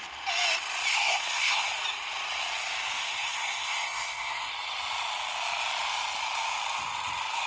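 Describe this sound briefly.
Bootleg Spotbot toy robot running: its small battery motor and plastic gears whirr steadily.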